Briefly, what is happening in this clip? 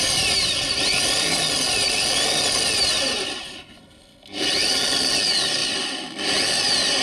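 Electric hand drill boring a small pilot hole into the steel end of a car's wiper spindle. The motor whine and the bit cutting metal run in three spells.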